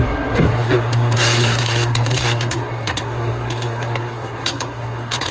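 Hand-work on a well pump's pipe and fittings: a short rasping scrape about a second in, with scattered clicks and knocks of metal, over a steady low hum.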